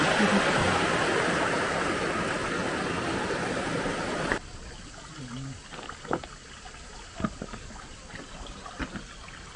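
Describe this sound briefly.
Running water of a shallow forest stream, first loud and even.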